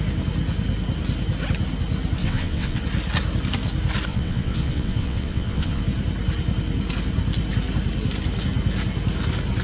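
A steady, rumbling buffet of wind on the microphone, with scattered short clicks and crackles over it.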